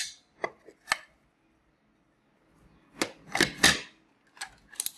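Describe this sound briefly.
Small plastic bags of 5 mm LEDs crinkling and clicking as they are handled and shifted on a table. The sound comes in scattered short bursts.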